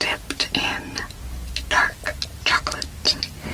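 Soft, quiet whispering with many short, sharp clicks scattered through it, easing off into a lull in the middle.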